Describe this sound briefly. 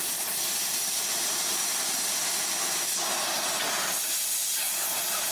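Twin-tip gas brazing torch flames hissing steadily while heating a pipe joint for brazing.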